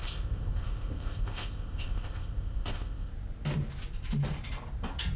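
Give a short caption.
Knocks, taps and scrapes from the casing of a Stiebel Eltron tankless electric water heater as it is handled and hung on screws in the wall, with a metal folding chair shifting underfoot.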